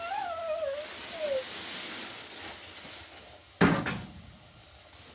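A high, wavering cry in two or three short glides in the first second and a half, then a single sharp thump about four seconds in, the loudest sound.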